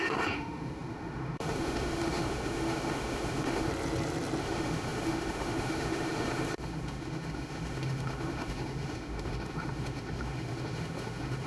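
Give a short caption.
Pot of beef stew in tomato sauce simmering with a steady bubbling.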